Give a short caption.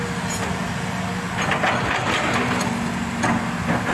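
Hitachi hydraulic crawler excavator running as its boom and bucket are worked, a steady engine hum under a rough crackling noise.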